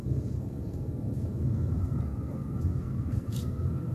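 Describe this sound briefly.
Steady low rumble of engine and tyres heard inside a moving car.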